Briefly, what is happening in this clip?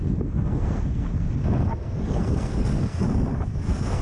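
Loud wind buffeting on a GoPro's microphone during a fast ski descent, mixed with the rushing scrape of skis on packed snow, dipping briefly several times.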